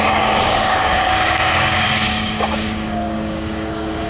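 Revolt weight-shift trike's engine and pusher propeller droning steadily as it comes in to land low over the runway, its pitch dipping slightly about two and a half seconds in.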